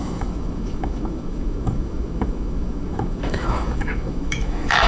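Small scattered metallic ticks from a dimple pick and tension wrench working the pins of a Mul-T-Lock padlock cylinder, with one much louder sharp metal clink near the end.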